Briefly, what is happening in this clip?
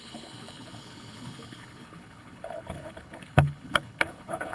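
Scuba diver's breathing heard underwater through a regulator.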